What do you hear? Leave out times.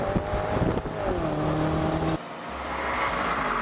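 Straight-piped BMW 650i V8 exhaust. It first accelerates hard.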